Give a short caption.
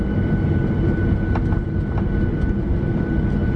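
Jet airliner cabin noise while taxiing after landing: a steady engine and airflow drone with a thin, steady high whine over it.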